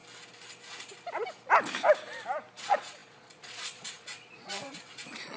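A dog yipping and barking while bounced on a trampoline: a quick run of high yips about one and a half seconds in, then lower, shorter barks near the end, over repeated thuds of the trampoline mat.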